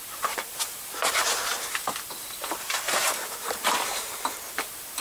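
Quick, irregular crunches and scrapes of loose rock and dirt, over a dozen short ones with no steady rhythm.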